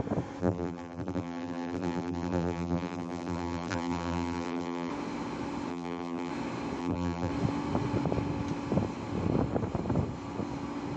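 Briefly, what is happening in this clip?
Diesel engines of a Hyundai 140 crawler excavator and a Tata tipper truck running together while the excavator digs and swings its bucket over the truck.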